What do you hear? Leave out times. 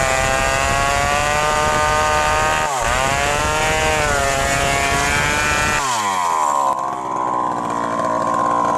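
Gasoline chainsaw bucking a felled rubber tree trunk into logs.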